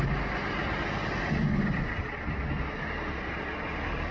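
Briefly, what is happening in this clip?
Heavy-duty tow truck's diesel engine running steadily under street traffic noise.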